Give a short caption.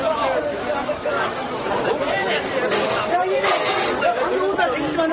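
Crowd chatter: many people talking over one another at close range, with no single voice standing out.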